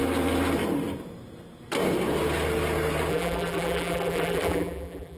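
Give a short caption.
Rapid up/down drive of the wheel head on a 1945 Blanchard 18-36 rotary surface grinder, running with a steady hum and whine as the head is jogged.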